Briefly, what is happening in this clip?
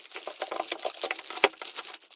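Felt-tip markers scratching across construction paper in quick back-and-forth strokes, in several spells of drawing with quieter pauses between.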